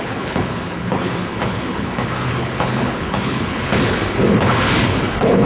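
Handwriting with a pen: a series of short scratchy strokes of the tip across the writing surface as a single kanji character is written out.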